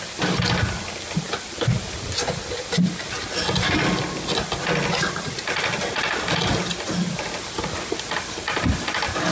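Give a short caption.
Schipperke puppies scrambling in a wooden whelping box, their claws scratching and tapping on the boards and the wire pen panels: faint, irregular clicks and scrapes.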